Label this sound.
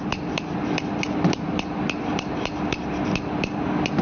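hammering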